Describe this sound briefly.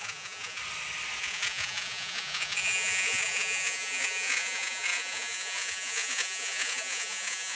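A power tool cutting steel: a continuous, noisy whine whose pitch wavers.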